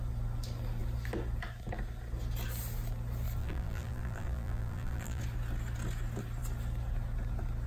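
Small handling sounds from a pH drop test: a few soft clicks about a second in as the reagent dropper bottle is handled, then faint light taps of a wooden stir stick against a small plastic cup, over a steady low hum.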